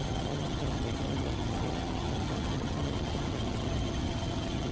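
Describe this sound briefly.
Interior running noise of an Irish Rail 8100 class DART electric train: a steady low rumble of wheels on rail.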